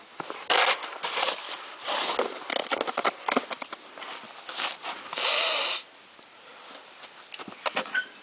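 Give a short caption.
Snow shovel at work: an irregular run of short scrapes and scoops as the blade is pushed through snow and across paving.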